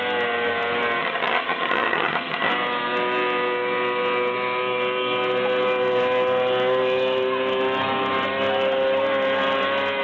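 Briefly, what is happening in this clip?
Snowmobile engine held at high revs as it skims across open water. The pitch stays high and steady, wavering slightly and sagging briefly a couple of times.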